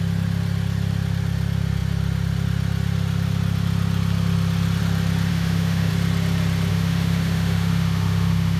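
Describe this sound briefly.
Turbocharged 2006 Acura RSX Type-S 2.0-litre four-cylinder engine idling steadily, a low, even exhaust drone with no revving.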